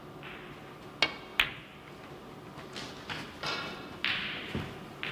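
Snooker cue tip striking the cue ball with a sharp click, then a second sharp click a third of a second later as the cue ball hits the blue. Several softer knocks with a short hiss follow over the next few seconds.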